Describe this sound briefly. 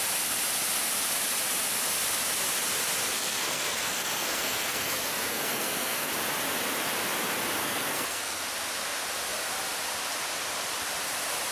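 Small forest waterfall and creek cascading over rocks.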